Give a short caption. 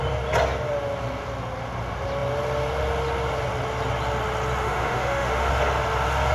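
Caterpillar hydraulic excavator running steadily while digging and loading mud into a dump truck.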